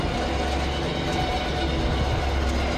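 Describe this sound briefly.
A vehicle engine running steadily at low revs while the log is pulled, as a low, even drone.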